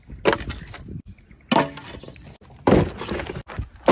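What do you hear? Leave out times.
Axe chopping dry sticks.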